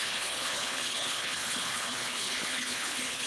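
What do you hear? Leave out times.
Handheld grinder cutting through a storage unit's padlock, metal on metal: a loud, steady high whine over grinding noise.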